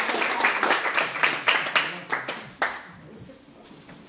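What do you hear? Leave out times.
A small audience clapping in a living room after a string quartet finishes a piece.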